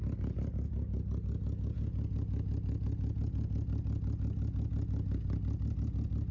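Ford Falcon 4.0-litre inline-six running steadily, with a rapid, even pulsing beat. Cylinders 3 and 5 are not firing.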